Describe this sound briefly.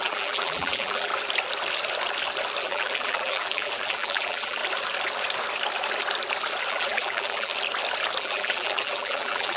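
Water trickling and splashing steadily as it spills from the tiers of a three-tier concrete outdoor fountain into the basins below.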